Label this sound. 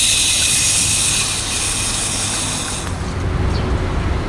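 insects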